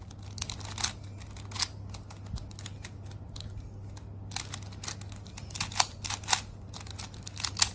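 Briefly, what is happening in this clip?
Plastic twisty puzzle being turned by hand: irregular clicks and clacks as the pieces snap through their turns, over a steady low hum.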